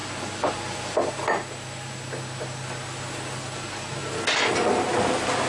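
Three short, sharp knocks of small objects being handled, then a longer stretch of scraping and rustling from about four seconds in, over a steady low hum.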